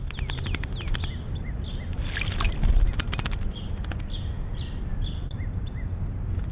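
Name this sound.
bird bathing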